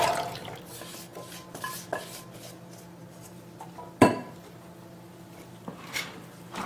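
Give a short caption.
Cubed potatoes and their salting liquid tipped from a stainless steel bowl into a stainless steel pot: a few sharp clinks and knocks of metal on metal.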